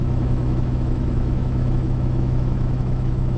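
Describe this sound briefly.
Peterbilt 379 semi truck cruising at highway speed, heard from inside the cab: a steady low engine drone with road and tyre rumble.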